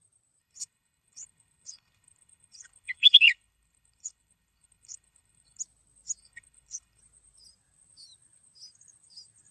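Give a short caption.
Red-whiskered bulbuls calling at the nest.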